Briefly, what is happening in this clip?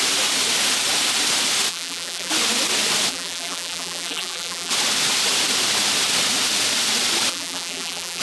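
A 32-metre waterfall, its water spilling in thin streams down a steep rock face and splashing, making a steady rushing hiss.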